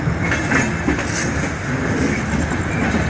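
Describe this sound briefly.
An Indian Railways express train's coaches rolling out of a station.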